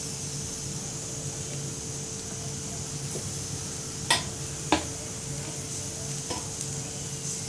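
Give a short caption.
Oil going into a nonstick frying pan on the stove: a steady hiss and faint hum.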